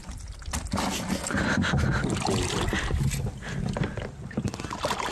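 Wading through shallow seawater in rubber waders, water sloshing and splashing with each step. The sloshing starts about half a second in and goes on unevenly.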